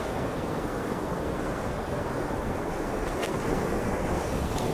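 Steady rush of breaking surf and foamy wash over sand, with wind buffeting the microphone. A few faint, sharp clicks come in the second half.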